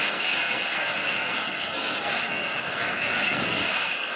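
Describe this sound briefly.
John Deere 9620RX four-track tractor's 15-litre Cummins six-cylinder diesel working under load while pulling a chisel plow through the ground, a steady heavy drone with a high whine over it. The sound fades slowly as the tractor moves away.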